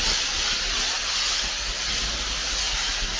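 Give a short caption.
Pressure washer spray, a steady hiss throughout.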